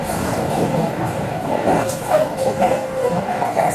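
A train running on its rails, heard from inside the carriage: a steady running noise with a faint steady whine and a few brief louder knocks.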